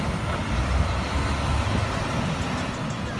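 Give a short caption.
Heavy diesel truck engines running as a truck pulls out, the first being the Kenworth T880 Super Cab dump truck with its Paccar MX13 engine.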